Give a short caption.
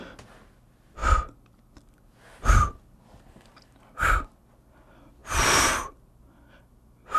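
A person blowing short puffs of air through pursed lips, as when blowing out candles.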